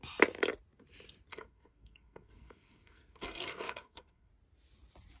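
Baby Alive doll being fed a toy snack and handled: two short crunching bursts, about half a second in and again near four seconds, with light clicks in between.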